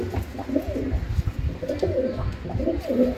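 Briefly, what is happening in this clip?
Teddy high-flyer pigeons cooing.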